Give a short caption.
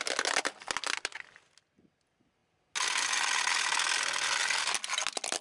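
A car tyre rolling slowly over asphalt and crushing plastic toys, crunching and crackling with sharp cracks. It comes in several separate stretches, each starting and stopping abruptly.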